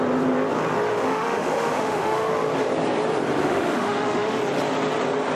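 Several dirt-track modified race cars' V8 engines running hard at once during a race, a loud, steady mix of engine notes that waver slightly in pitch as the cars circle the track.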